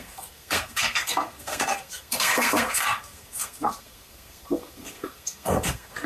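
A cat pawing and scrabbling at a cardboard box flap and the tissue paper stuffed inside it: scattered bouts of scratching and rustling, with one louder knock against the box about five and a half seconds in.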